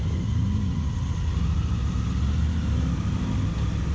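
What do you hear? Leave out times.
Motorcycle and scooter engines running at low speed in a group ride, including the rider's own Honda ADV 150, with a few rises and falls in pitch as the bikes pull away and slow.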